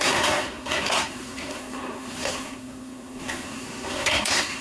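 Panasonic PV4250 VCR's cassette-loading mechanism clicking and clunking in several separate bursts as the tape is moved through eject and load, over a steady low hum. The machine has just failed to eject its tape, a symptom of its faulty, stalling capstan motor.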